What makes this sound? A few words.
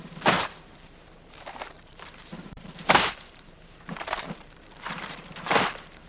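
impact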